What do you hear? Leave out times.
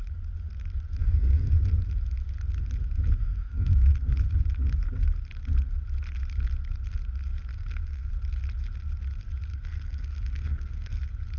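Engine of the heavy snow-plowing machine carrying a 16-foot Ebling back blade, running steadily under load with a deep rumble and a steady high whine.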